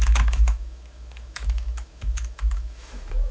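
Computer keyboard typing: quick runs of keystrokes in two bursts, the second starting a little under a second after the first ends, then a few scattered taps.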